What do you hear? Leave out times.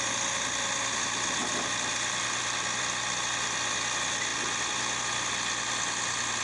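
Orkel MP2000 Compact silage baler-wrapper running steadily while baling chopped silage: a constant engine drone mixed with the machine's own running noise, unchanging throughout.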